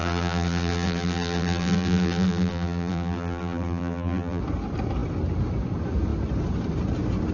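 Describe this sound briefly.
Automatic car-wash tunnel heard from inside the car's cabin: water jets and foam spraying onto the windshield and body, a steady rushing over a low rumble.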